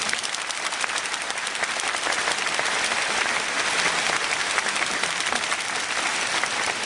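Large audience applauding, a dense, steady clatter of many hands clapping.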